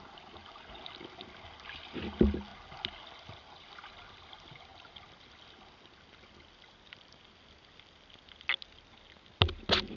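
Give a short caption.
Muffled water noise picked up by a camera held underwater.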